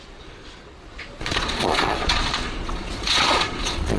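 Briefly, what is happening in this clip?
Hands rubbing a sticky sauce marinade over the skin of a raw turkey.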